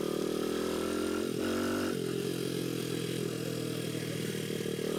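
Dirt bike engine running steadily while riding. Its note changes briefly about one and a half seconds in, then settles again.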